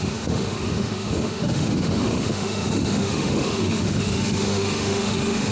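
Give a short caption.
Semi-automatic hydraulic double-die paper plate making machine running: a steady hum from its hydraulic pump motor, with a few sharp clicks.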